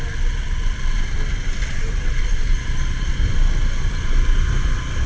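Wind buffeting the microphone of a moving motorbike over its engine and road noise: a steady low rumble.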